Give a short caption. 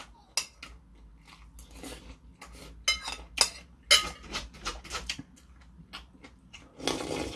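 A metal spoon clinks and scrapes against porcelain bowls in many short, sharp clicks.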